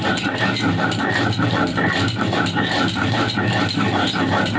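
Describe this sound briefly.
Stone roller rubbed rapidly back and forth over a flat stone grinding slab (shil-nora), crushing fried crab and spices into a paste.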